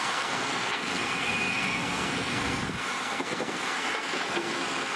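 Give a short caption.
Diesel engines of heavy earthmoving machinery running steadily, a Kobelco SK200 excavator digging among them.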